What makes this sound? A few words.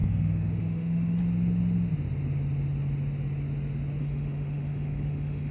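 hum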